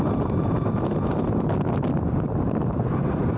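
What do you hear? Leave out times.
Steady rushing road and wind noise from riding in a moving vehicle.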